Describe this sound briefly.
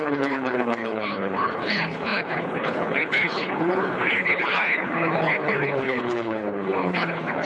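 Piston-engined Unlimited-class racing warbirds flying past low.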